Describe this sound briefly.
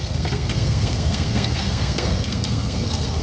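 Pork sisig sizzling on a hot cast-iron sizzling plate while a metal spoon and tongs stir and scrape it, with frequent short clinks of metal on the plate. A steady low rumble runs underneath.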